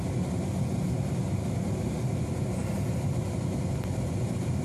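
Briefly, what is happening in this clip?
A stopped Jeep's engine idling with a steady low rumble.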